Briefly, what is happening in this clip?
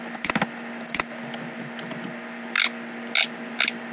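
Computer mouse clicking.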